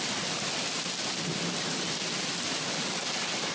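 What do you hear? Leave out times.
Steady rain falling in a thunderstorm.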